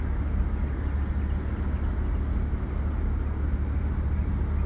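Steady low hum of a car engine idling, even and unchanging throughout.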